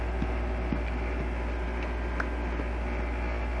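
Steady low hum with a faint even hiss, broken by a few faint small clicks.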